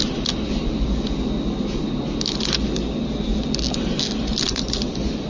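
Plastic blister packaging crinkling and crackling in short bursts as it is handled, over a steady low hum.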